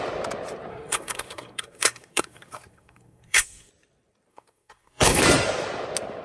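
Two shots from a CZ Bren 2 MS 5.56 short-barrelled carbine, about six seconds apart, each followed by a long echo. Between them come light metallic clicks of a magazine change, then a sharp clack about three and a half seconds in as the bolt is released from lock-back with the side bolt catch.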